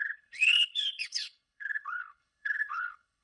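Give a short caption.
White-rumped shama singing.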